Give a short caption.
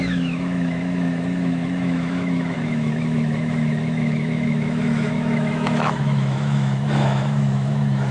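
2014 Triumph Daytona 675's three-cylinder engine idling steadily.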